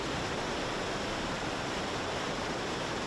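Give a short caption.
Fast-flowing floodwater rushing in a strong torrent, a steady even roar of water.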